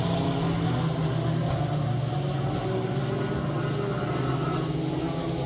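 A pack of compact pickup race trucks running hard together, several engines at once, their overlapping engine notes shifting in pitch.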